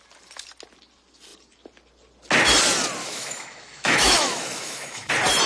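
Three loud crashes of breaking glass, about a second and a half apart, each starting suddenly and trailing off as the shards fall.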